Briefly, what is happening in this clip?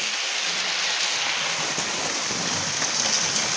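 Lego trains running on plastic track.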